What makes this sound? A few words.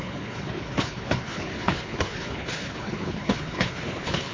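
freight train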